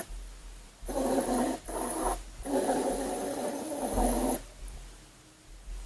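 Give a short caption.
RC boat's motor and propeller heard underwater through the camera's housing.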